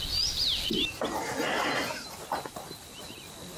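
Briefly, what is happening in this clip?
Outdoor ambience of birds chirping and a steady high insect trill.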